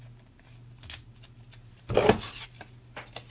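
Trading cards being handled on a table: a short scraping rustle a little past halfway, with a few faint clicks around it.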